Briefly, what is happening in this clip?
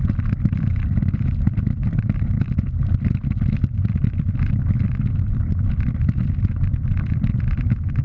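Steady low rumble of wind buffeting the microphone of a camera moving along a gravel track, mixed with tyre noise on the loose stones.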